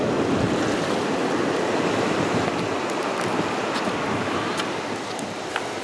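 Wind blowing on the microphone over the steady wash of ocean surf, with a few faint clicks.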